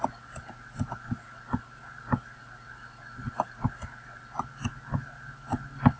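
Computer mouse clicking in an irregular run of short, sharp clicks, a few a second, over a faint steady hum.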